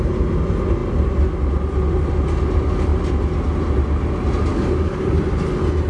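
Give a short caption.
Tasrail diesel locomotives TR16 and DQ 2008 running as they haul a container train over a bridge: a steady, loud low engine drone, with a few rail clicks from the wheels.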